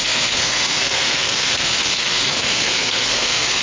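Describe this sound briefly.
Chicken breasts frying in a stainless steel sauté pan: a steady sizzling hiss with occasional small pops.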